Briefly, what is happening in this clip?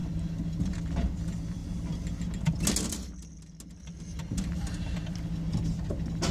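Heavy vehicle's engine heard from inside the cab, working steadily under load as it pulls a timber trailer out of a ditch.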